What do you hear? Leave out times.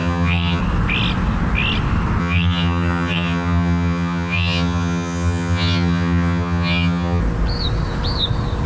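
Small songbirds singing: a string of short rising chirps.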